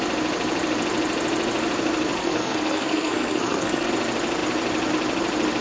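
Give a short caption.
Bell & Howell 122 LR 8mm film projector running at its highest speed: a steady mechanical whirr and rattle of its motor, fan and film transport.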